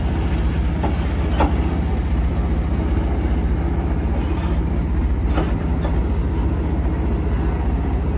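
Tractor engine running steadily at low revs while pulling a hayride wagon, with a few faint knocks from the moving wagon.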